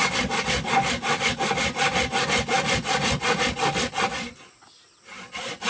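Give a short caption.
Hand saw cutting through wood with quick, steady back-and-forth strokes.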